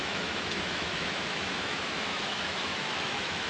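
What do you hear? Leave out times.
Heavy rain pouring steadily, a constant loud hiss.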